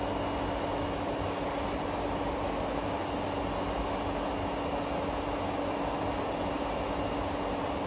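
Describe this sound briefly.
Steady hum and rushing of a stationary SMRT C151A train car's ventilation and auxiliary equipment, with a constant low tone under it.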